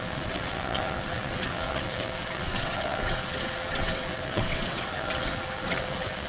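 Steady rain falling, an even hiss with a few light taps.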